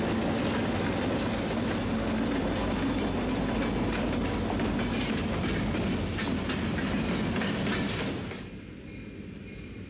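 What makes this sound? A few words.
freight train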